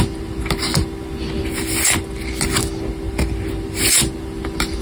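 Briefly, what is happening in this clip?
Pokémon trading cards sliding against one another as a pack's cards are flipped through one at a time.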